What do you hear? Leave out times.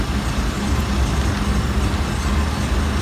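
Steady road traffic at an intersection: a low, even engine rumble from vehicles running at the lights.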